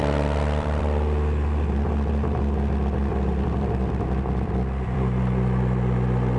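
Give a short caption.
Ford 2.0-litre Zetec four-cylinder engine in an MG Midget race car running hard on track, heard from the open cockpit. It rises in pitch in three main surges as it pulls up through the revs, falling back between them.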